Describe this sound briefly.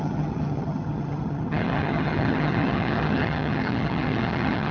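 Jet airliners on final approach.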